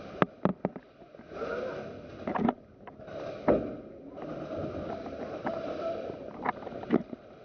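Rustling and scraping of a player moving with gear, with about eight scattered sharp snaps of airsoft gunfire during an indoor game.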